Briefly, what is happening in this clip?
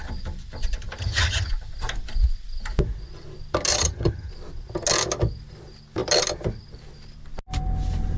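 Scattered metal clicks and knocks as a hand grips and moves a truck's sway bar end link.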